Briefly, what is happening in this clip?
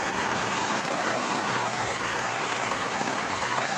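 Steady rain falling on waterlogged grass and standing water in a flooded field, an even hiss with no change in strength.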